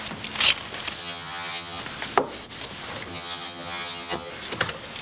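Car door opened and a person getting into the driver's seat: a few scattered clicks and knocks from the door and the seat, the loudest about a second in.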